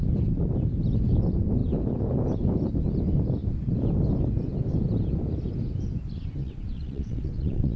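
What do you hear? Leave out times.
Wind buffeting the phone's microphone in uneven gusts, with birds chirping and singing steadily in the background.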